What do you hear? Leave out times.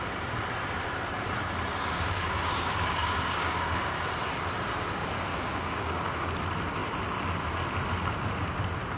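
00 gauge model trains running on the layout.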